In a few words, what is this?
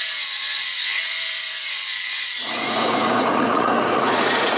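power saw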